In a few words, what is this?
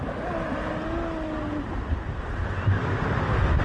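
surf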